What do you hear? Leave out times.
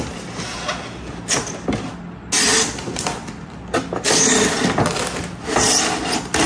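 Hands handling plastic toy parts and packaging: irregular clicks, knocks and short bursts of rustling.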